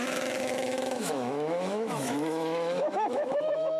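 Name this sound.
race car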